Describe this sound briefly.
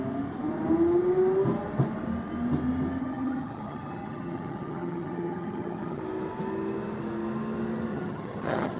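Jubilee Line 1996 Tube Stock train departing a station.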